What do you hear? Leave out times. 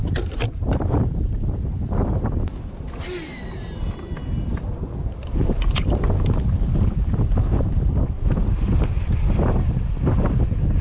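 Wind buffeting the microphone, a steady low rumble, with scattered clicks and knocks from fishing tackle being handled.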